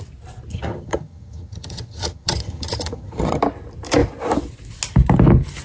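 Scissors snipping through thick veg-tan leather in a run of short, irregular cuts, with the stiff leather rustling as it is handled. A few louder knocks come about two-thirds of the way through as the cut piece is moved on the mat.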